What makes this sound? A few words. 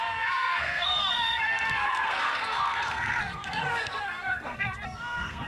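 crowd shouting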